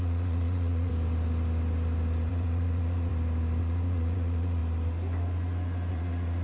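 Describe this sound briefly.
XCMG truck crane's diesel engine running with a steady drone.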